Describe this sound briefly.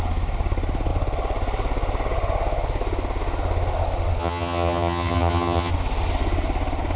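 Sikorsky S-92A helicopter running loud and steady at close range: its twin turboshaft engines and rotors make a strong, constant low hum under a dense rotor noise.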